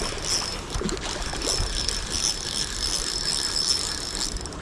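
Spinning reel being cranked while playing a hooked trout: a steady high whirr from the reel's gears with light repeated clicking as the line is wound in under tension.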